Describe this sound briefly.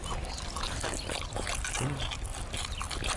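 Wet chewing, sucking and lip-smacking of a person eating fried fish off the bone with his mouth and fingers, full of small, quick clicks and smacks.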